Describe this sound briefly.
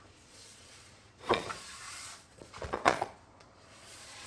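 Soft rubbing of hands brushing flour on a countertop, broken by three short clatters of kitchen things being handled on the counter.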